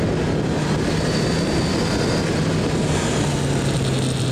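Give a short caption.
Kawasaki GPZ900R inline-four engine running under way through a run of bends, its note falling and rising with the throttle.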